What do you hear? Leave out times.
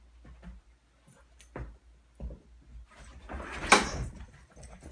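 Two small dogs playing rough on a giant stuffed teddy bear: scuffling and short knocks.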